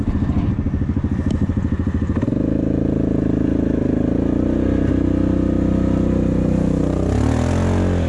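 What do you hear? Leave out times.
Yamaha Grizzly 700 ATV engine running under way, heard from the rider's seat.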